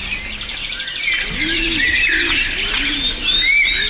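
A chorus of small birds chirping and twittering.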